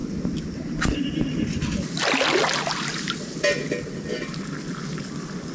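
Feet wading into a shallow river: one loud splash a little over two seconds in, with a sharp knock shortly before and after it, over a low steady sound of running water.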